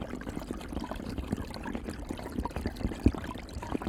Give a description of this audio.
Dual MS recording of water flowing over rocks down a small cascade combined with hydrophone recording from the frozen surface of the pool into which the water is flowing.